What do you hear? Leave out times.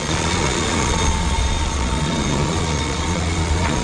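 Cordless stick vacuum cleaner running steadily over a hard wooden floor.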